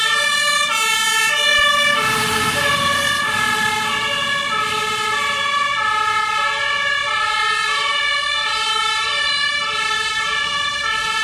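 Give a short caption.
German two-tone sirens (Martinshorn) on fire engines responding to an emergency, the two pitches alternating in a steady hi-lo pattern.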